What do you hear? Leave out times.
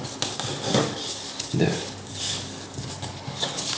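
Sheet of origami paper rustling and crinkling in the hands as its flaps are folded and creased, in faint, irregular soft scrapes and clicks.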